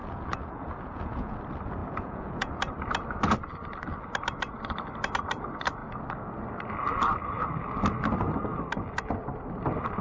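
Riding noise from a fat-tire electric bike: steady wind and tyre rush with a string of sharp clicks and rattles as the bike jolts along the path. A steady whine comes in about six and a half seconds in.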